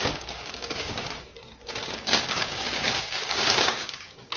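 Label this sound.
plastic wrapping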